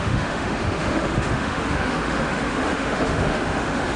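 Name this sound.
wind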